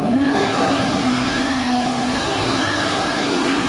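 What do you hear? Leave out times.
Two Dodge muscle cars' V8 engines revving up hard and holding high revs through side-by-side burnouts, with the hiss of spinning rear tyres under the engine note.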